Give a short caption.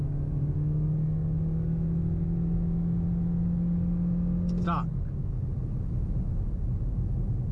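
Honda Clarity accelerating hard in EV mode, heard from inside the cabin.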